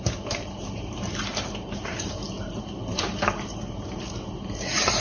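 A hand mixing seasoned raw chicken wings in a plastic bowl: faint wet squelching with small clicks. A brief louder hiss comes near the end.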